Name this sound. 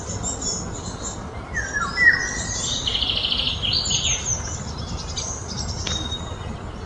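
birds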